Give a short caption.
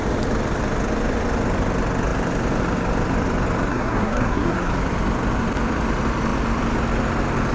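A large vehicle's engine idling: a steady low hum over city street noise.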